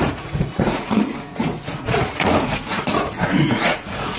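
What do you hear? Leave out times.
Cardboard shipping box being handled and opened.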